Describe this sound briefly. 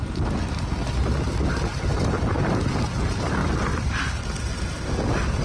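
A wildfire burning close by: a steady rushing noise with crackling.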